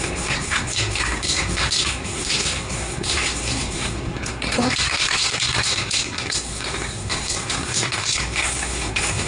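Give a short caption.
Aerosol spray-paint cans hissing in repeated bursts as paint is sprayed onto the board, with many sharp metallic clinks and knocks from the cans being handled.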